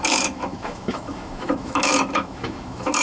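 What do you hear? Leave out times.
Ratcheting wrench clicking in short strokes on the alternator pulley nut of a VW Type 1 engine.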